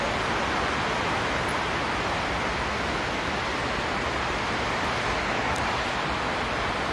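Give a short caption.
Steady background rumble of a busy rail station.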